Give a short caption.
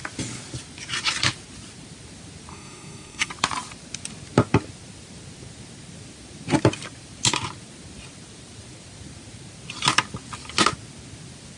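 Hard plastic CD jewel case being handled.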